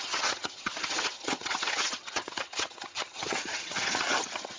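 Yellow bubble-padded mailer crinkling and crackling as it is handled and opened: a dense, continuous run of crisp crackles and rustles.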